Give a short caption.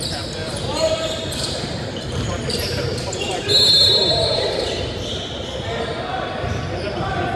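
Basketball game in an echoing gym hall: a ball bouncing on the hardwood floor among indistinct players' voices.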